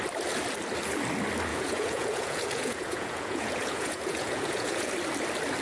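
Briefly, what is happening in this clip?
Water of a shallow river running and trickling steadily.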